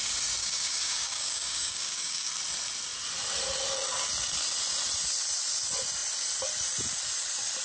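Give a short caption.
Whole bluegill frying on hot cast iron.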